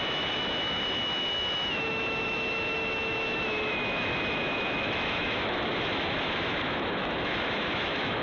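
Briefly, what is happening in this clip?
Electric ducted fan of an RC airplane and the rush of air over it, heard through the onboard camera's microphone.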